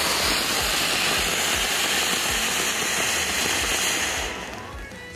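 Ground fountain firework spraying sparks with a loud, steady hiss that fades out about four and a half seconds in.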